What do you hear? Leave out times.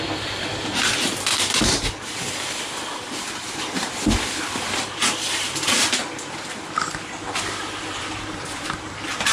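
Irregular rustling, clicks and knocks of fish bags and boxes being handled during unpacking, over a steady low hum.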